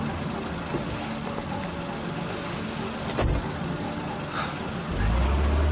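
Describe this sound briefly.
Vintage sedan's engine running as the car stands.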